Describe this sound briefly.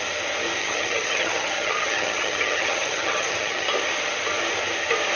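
Washed whole green moong dal sizzling in hot oil with fried onions in a metal pot as it is stirred with a spoon: a steady frying hiss with a few sharp clicks of the spoon against the pot.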